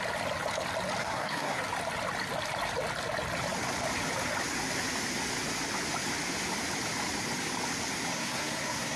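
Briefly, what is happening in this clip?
Water of a shallow, rocky stream running over stones.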